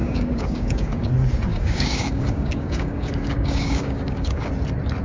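Noodle eating: slurping and chewing of ramen noodles in spicy soup, with short clicks scattered through and one brief slurp about one and a half seconds in. A faint steady hum runs underneath.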